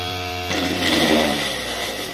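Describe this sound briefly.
Homemade drill built from a 775 DC motor running free at full speed with a steady whine.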